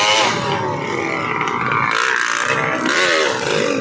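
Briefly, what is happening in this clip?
Dirt bike engine revving hard in repeated surges, its pitch climbing and dropping with the throttle as the bike is ridden through deep mud.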